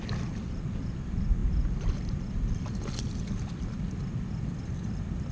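Wind rumbling on the microphone, with a few splashes and knocks as a hooked fish thrashes at the surface close to the bank; the loudest bump comes about one and a half seconds in.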